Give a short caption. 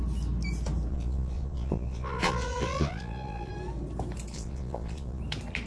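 Footsteps and handling knocks while walking through an empty wood-framed building over a steady low rumble.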